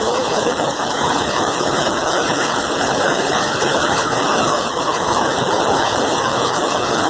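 Heavy rain and rushing floodwater making a steady, even hiss.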